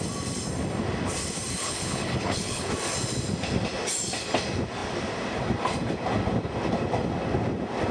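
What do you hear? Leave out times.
KiHa 48 diesel railcar running on the line, heard through an open window: steady rolling rail noise with wheels clicking over rail joints.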